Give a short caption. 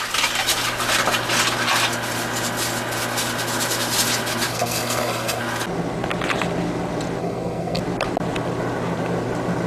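Irregular crinkling, rustling and sharp clicks of paper packaging, a cardboard box and thin wood veneer sheets being handled and unpacked, over a low steady hum.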